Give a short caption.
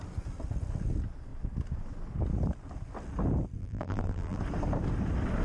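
Mountain bike riding fast down a dirt trail: wind buffeting the microphone over tyre noise, with frequent short knocks and rattles from the bike over rough ground.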